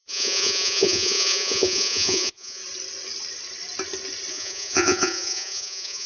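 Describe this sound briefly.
Hot oil sizzling in an aluminium pot as fried onions and red chilli powder are stirred. A few sharp clinks come from the spoon against the pot.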